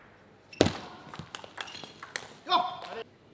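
Table tennis rally: the ball clicks sharply off bats and table, the loudest hit about a second in, followed by a quick series of lighter clicks. A short shout comes near three seconds, and the sound then cuts off suddenly.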